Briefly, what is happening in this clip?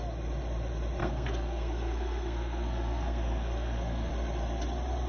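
Caterpillar crawler bulldozer's diesel engine running steadily.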